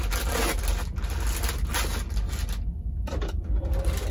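Plastic bag of vegetable medley crinkling as it is handled and opened by hand, over a steady low rumble.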